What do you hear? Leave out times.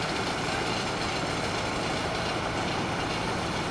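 A train running on the nearby tracks: a steady, even rumble that holds level throughout.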